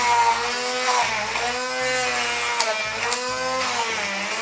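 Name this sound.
hand mixer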